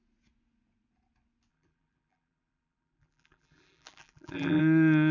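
Mostly quiet, with a faint steady hum and a few soft ticks of cards being handled. About four and a half seconds in, a man's voice holds one steady hummed note for about a second.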